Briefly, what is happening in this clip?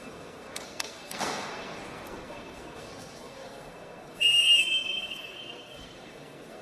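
A referee's whistle gives one short blast to start a freestyle wrestling bout, over the murmur of a crowd in a large hall.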